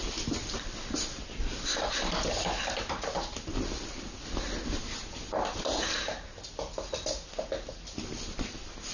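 Italian greyhound puppy digging and scrabbling in her padded fabric dog bed in play: paws scratching and rustling the cushion, with a louder scuffle about six seconds in.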